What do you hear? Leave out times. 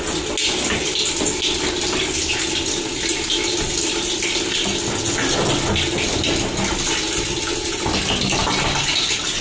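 Steady rushing noise with scattered light clicks and taps as hands press and adjust a plastic cover plate on a PVC door.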